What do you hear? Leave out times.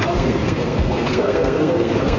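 Airport baggage carousel running.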